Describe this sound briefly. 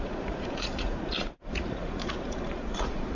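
Close-up eating sounds: thin rice noodles in tom yum soup slurped in off a fork and chewed, with many short wet clicks from the mouth.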